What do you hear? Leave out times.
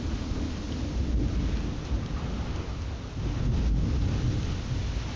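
Summer thunderstorm downpour: steady heavy rain with low rumbling thunder that swells and fades several times.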